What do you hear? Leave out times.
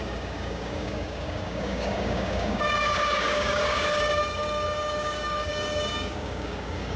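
CNC router spindle cutting a wood sheet, a high whine with a stack of overtones.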